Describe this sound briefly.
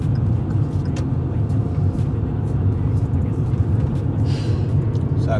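Steady low road and engine rumble heard inside the cabin of a car driving at highway speed.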